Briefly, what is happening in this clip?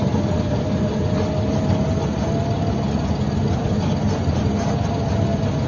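A diesel engine working with its pitch rising while a wheel loader tips stone into a dump truck.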